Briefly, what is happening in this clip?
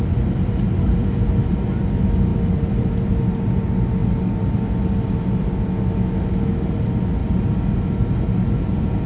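Steady cabin noise of a Boeing 737-500 in flight, heard from a window seat beside the wing. There is a low rumble of engines and airflow, with a steady droning tone from the CFM56-3 turbofans and a fainter higher tone above it.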